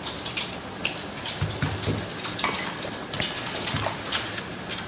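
Cable connectors and small plastic gadgets being handled: a string of light clicks, taps and rustles as a plug is fitted into a socket.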